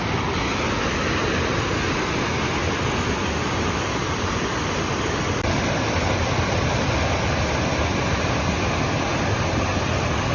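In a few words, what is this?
rushing water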